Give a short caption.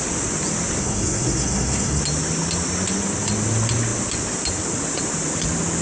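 Tent peg being hammered into the ground.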